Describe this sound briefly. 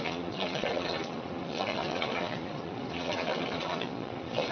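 Soyabean and tomato curry simmering in a covered steel pot: a steady sizzling, bubbling sound with irregular small pops.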